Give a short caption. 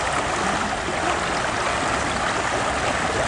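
River current running swiftly over and around rocks: a steady, unbroken rush of water.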